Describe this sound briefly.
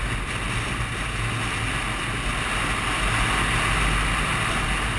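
Suzuki Katana 750 inline-four motorcycle engine running at road speed through winding bends, its note rising and falling a little with the throttle, under a steady rush of wind on a helmet-mounted camera.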